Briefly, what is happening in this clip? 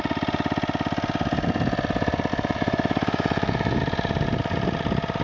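5 hp Briggs & Stratton single-cylinder four-stroke lawnmower engine fitted to a bicycle, running steadily at idle.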